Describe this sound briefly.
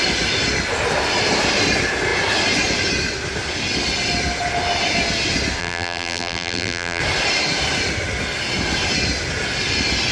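ChS7 electric locomotive hauling a passenger train past at speed.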